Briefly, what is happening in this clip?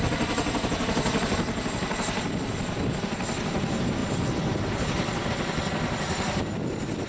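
Boeing CH-47 Chinook tandem-rotor helicopter flying close overhead with a sling load, its two rotors beating and its turbines running, loud and steady.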